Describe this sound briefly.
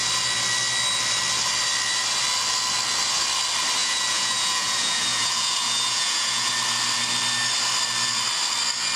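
Circular saw with a laminate blade mounted backwards, cutting through a garage door section with a steady high-pitched whine.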